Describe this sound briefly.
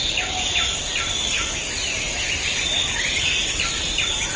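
Outdoor rural ambience: a steady high-pitched insect drone with many short bird chirps and calls throughout.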